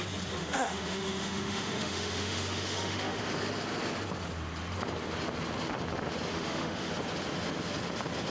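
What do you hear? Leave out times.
Small motorcycle engine running steadily under way, with wind rushing over the microphone.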